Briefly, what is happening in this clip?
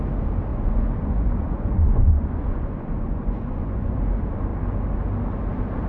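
Car driving along a road: steady low engine and tyre rumble.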